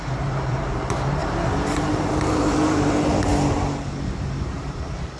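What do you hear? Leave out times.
A vehicle passing.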